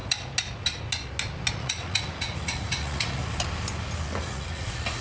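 Quick light metallic taps, about four a second, of a thin steel rod worked around the top of a cylinder bore in a bare cast-iron Massey Ferguson 240 engine block. The tapping stops about three seconds in. A low steady hum runs underneath.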